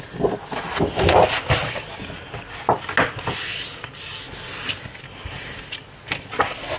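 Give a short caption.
Sheets of 30x30 cm scrapbook paper being handled, folded and creased flat by hand on a cutting mat. The paper rubs and rustles, with a scatter of short, sharp paper sounds.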